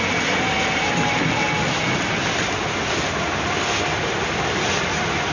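Steady rushing background noise with no clear single source, and a couple of faint thin whistling tones partway through.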